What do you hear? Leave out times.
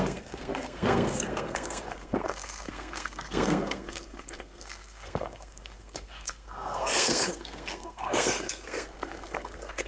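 Close-miked chewing and biting of soft, saucy food.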